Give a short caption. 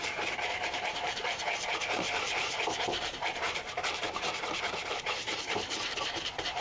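Shoe brush scrubbed quickly back and forth over a leather shoe upper during polishing.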